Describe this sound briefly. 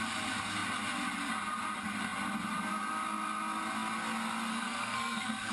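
Rallycross car's engine at racing speed, heard onboard, its revs rising and falling as it accelerates and lifts through the bends.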